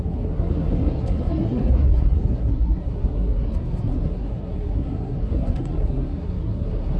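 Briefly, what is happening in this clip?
Interior running noise of a MAN Lion's City 12C EfficientHybrid city bus under way, heard from a passenger seat: a steady low rumble of its 280 hp diesel engine and drivetrain, with road noise.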